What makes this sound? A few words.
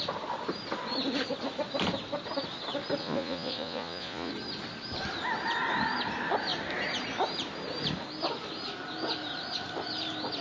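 rooster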